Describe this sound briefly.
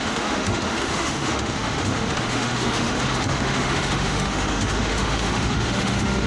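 Heavy rain pelting a moving vehicle, a dense hiss full of tiny drop impacts, with the vehicle's engine running underneath.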